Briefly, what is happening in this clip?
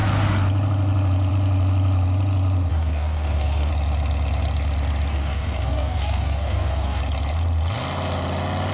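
Big engines of lifted 4x4 mud trucks running.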